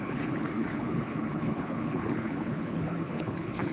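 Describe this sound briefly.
Boat engine idling steadily as the boat eases along at slow speed.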